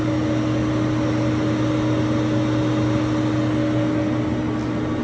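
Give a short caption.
Laser engraving machine running with its fans: a steady mechanical hum with a low drone.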